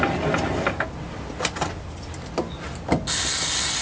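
A steady hum that drops away about a second in, then a few light clicks and taps of metal parts being handled at the mini lathe. Near the end comes a one-second burst of hiss that cuts off suddenly.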